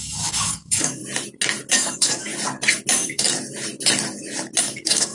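A flat metal spatula scraping and turning raw rice grains in a steel kadhai as the rice is dry-roasted, in quick repeated strokes two or three a second. The grains rustle, and the spatula now and then clinks against the pan.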